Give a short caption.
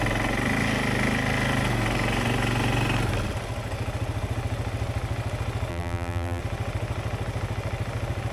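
Off-road vehicle engine running steadily under way on a trail.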